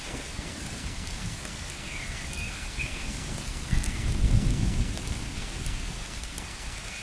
Mont-Saint-Guibert, Belgique - Rain
It's raining since a long time. It's a small storm. Trees trickle on the ivy. It's a quiet place, the road is so bad (very old cobblestones) that nobody's passing by there. And rain fall, fall and fall again !